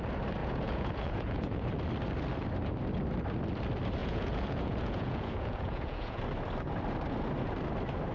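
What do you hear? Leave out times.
A Philadelphia Toboggan Coasters wooden roller coaster train running at speed over its wooden track, with a steady, heavy rumble and wind rushing over the microphone.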